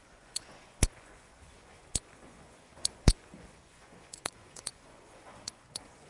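A string of sharp clicks and knocks, roughly one a second. The loudest comes about three seconds in, and a short rush of noise follows near the end.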